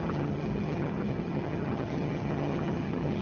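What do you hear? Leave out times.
Passenger train running at speed, heard from an open coach window.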